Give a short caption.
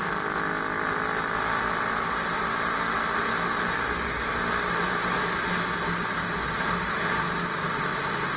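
Motocross bike engine running steadily.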